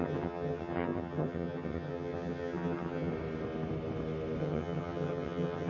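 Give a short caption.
Johnson outboard motor running steadily at cruising speed, pushing a small boat along, with a few brief splashes of water against the hull.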